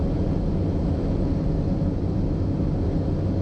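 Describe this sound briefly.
Cessna 208B Caravan's Pratt & Whitney PT6 turboprop engine and propeller running steadily, heard inside the cockpit: an even drone with a few faint steady tones above it.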